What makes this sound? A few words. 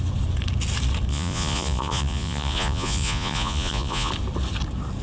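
leaf litter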